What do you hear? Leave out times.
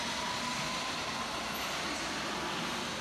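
London Underground S7 Stock train running through the station.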